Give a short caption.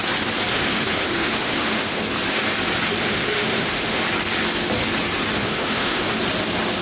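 Okra, tomatoes, peppers and saltfish sizzling steadily in a frying pan as they are stirred with a wooden spoon.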